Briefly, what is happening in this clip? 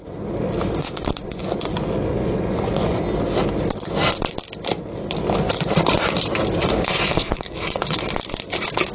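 The crinkly plastic and paper wrapping layers of an L.O.L. Surprise Under Wraps capsule being peeled and torn off by hand: irregular crackling, crinkling and tearing with many sharp clicks.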